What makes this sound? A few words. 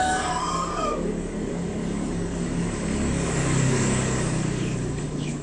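rooster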